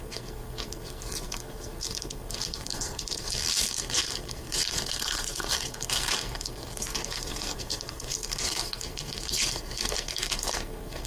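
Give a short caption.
Foil wrapper of a Magic: The Gathering booster pack being crinkled and torn open by hand.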